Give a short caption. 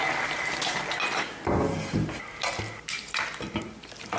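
A metal ladle stirring and scraping stewed lamb ribs in a large steel wok, clanking against the pot over a steady sizzle.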